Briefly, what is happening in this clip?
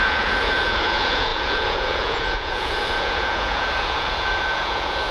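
Boeing 737-800's CFM56-7B jet engines at takeoff thrust during the takeoff roll.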